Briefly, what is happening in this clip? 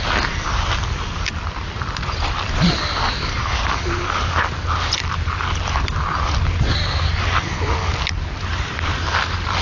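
Baitcasting reel being cranked to retrieve a lure, with scattered sharp clicks and handling noise from the rod and reel.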